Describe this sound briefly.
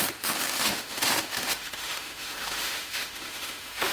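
Clear plastic wrap crinkling and rustling in irregular crackles as it is pulled and bunched off an engine by hand.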